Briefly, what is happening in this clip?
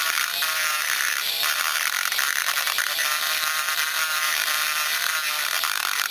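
High-speed rotary grinder with a double-cut bit grinding the transfer port of a Blaster two-stroke cylinder. It gives a steady high whine whose pitch wavers up and down as the bit is worked slowly along the port.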